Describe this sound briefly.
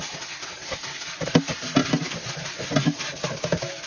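Seasoned raw beef and chicken pieces being stirred and tossed in a metal pot: wet squelching and rustling with quick irregular knocks and clicks against the pot.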